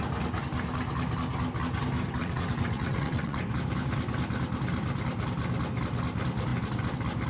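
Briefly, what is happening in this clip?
Twin-turbocharged fifth-generation Chevrolet Camaro engine idling steadily on its first run after the turbo build.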